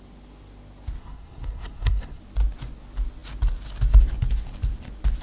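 Hands pressing and patting a folded sheet of bread dough flat on a silicone baking mat: a run of soft thumps and taps starting about half a second in, with a sharper tap near the end.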